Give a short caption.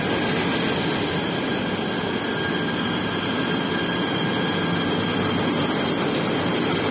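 KTM Komuter electric multiple-unit train pulling in alongside the platform: a steady rumble of wheels on rail, overlaid with several high electric whines.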